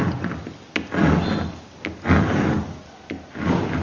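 Pencil point scratching across stretched canvas in about four rasping strokes, roughly one a second, with a few sharp taps in between.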